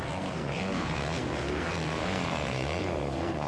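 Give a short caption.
Motocross bike engines revving up and down as the riders work the throttle through the corners, the pitch rising and falling over and over.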